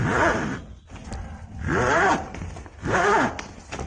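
Polyester webbing strap being pulled through a ratchet tie-down buckle by hand to take up the slack: repeated pulls about a second apart, each a zipping squeak that rises and falls in pitch. There are three full pulls, with a fourth starting at the end.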